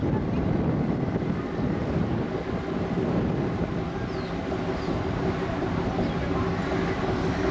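Steady low rumble of running engines, with wind buffeting the microphone; a steady engine hum stands out from about two and a half seconds in.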